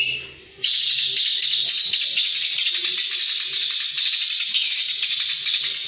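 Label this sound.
bird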